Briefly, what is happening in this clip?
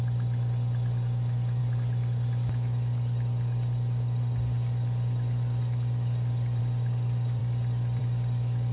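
Steady low electric hum of a small aquarium filter's motor.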